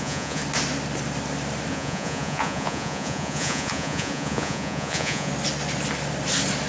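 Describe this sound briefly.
Scattered metal clinks and knocks as the lower half of a split-frame clamshell pipe machine is handled and fitted onto a pipe.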